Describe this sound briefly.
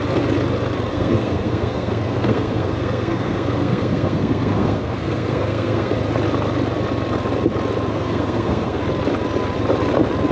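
Motorcycle engine running steadily at low speed, with the tyres rolling over a loose dirt and gravel track.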